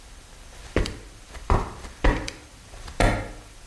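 A few sharp knocks, irregularly spaced, about four loud ones with fainter ticks between, each dying away quickly in a small room.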